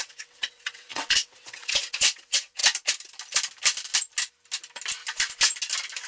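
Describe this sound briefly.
Hammering and knocking on wooden kitchen wall cabinets as they are taken down off the wall, in quick runs of strikes with pauses between.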